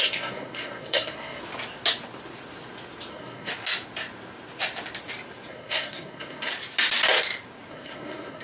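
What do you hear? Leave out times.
Zomei Q555 aluminium tripod's flip-lock leg clamps being opened and snapped shut as the leg sections are pushed closed: a run of sharp clicks and clatter.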